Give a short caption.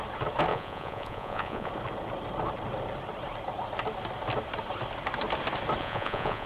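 Miniature steam locomotives of a double-headed train running along the track with a steady rumble and clatter.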